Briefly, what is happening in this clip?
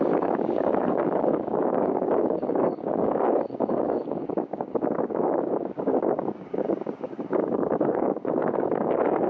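Road train engine and tyre noise. A distant truck is heard through gusty wind on the microphone.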